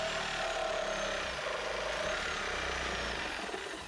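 Reciprocating saw cutting through an old wooden 2x4 ceiling joist, running steadily at full speed, then easing off just before the end.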